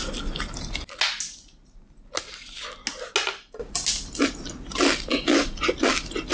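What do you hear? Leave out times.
Close-miked biting and chewing of a chocolate-glazed yeast donut topped with crunchy Oreo O's cereal.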